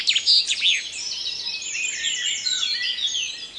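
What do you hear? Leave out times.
Ambience of many songbirds chirping and calling together.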